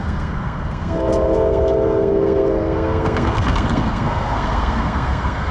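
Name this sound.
train horn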